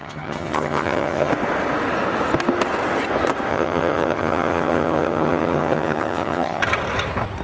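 Skateboard wheels rolling over rough concrete, starting about half a second in and fading near the end, with several sharp clacks of the board striking the concrete.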